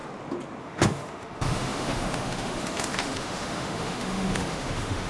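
A car trunk lid slammed shut once, about a second in. Then a taxi sedan driving away along the street, with steady engine and road noise.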